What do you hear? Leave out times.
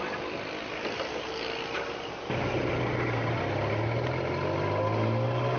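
A tuk-tuk's small engine running.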